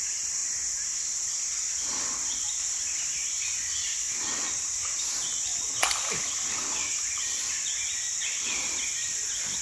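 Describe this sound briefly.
Steady, high-pitched insect drone.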